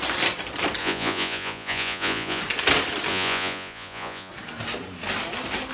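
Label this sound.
packaging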